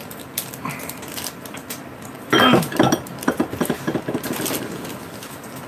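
Light clicks and clatter of oyster shells and chopsticks against dishes, with a short, loud voice-like sound about two seconds in, followed by a quick run of clicks.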